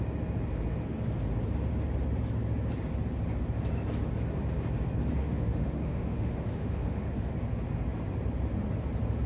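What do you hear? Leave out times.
Ship's engine running with a steady low drone, heard from inside the wheelhouse.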